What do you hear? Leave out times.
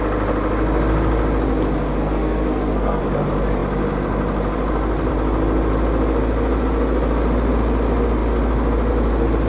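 Land Rover Defender 110 300Tdi's 2.5-litre four-cylinder turbodiesel running at low, steady revs, heard from inside the cab as the vehicle descends a steep snowy road, with a deep rumble underneath.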